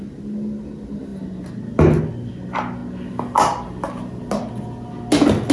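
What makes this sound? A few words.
kitchen containers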